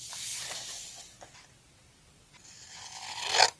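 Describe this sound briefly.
Paper handling: pages of a small hardbound journal turned with soft rustling swishes, and a few sharp clicks.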